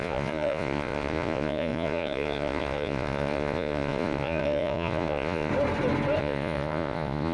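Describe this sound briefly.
A vehicle engine running steadily under indistinct voices of several men talking.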